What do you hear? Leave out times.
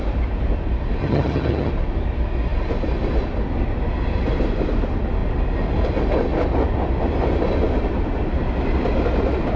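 Freight train of covered hopper cars passing close by at speed: a steady, loud rumble of steel wheels on rail, with a regular clacking.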